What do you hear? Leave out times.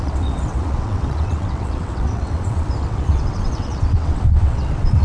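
Outdoor wind rumbling on the microphone.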